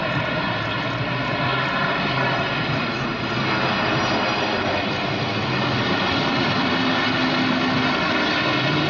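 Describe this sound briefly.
Boeing 747-400 jumbo jet's four jet engines on the landing roll.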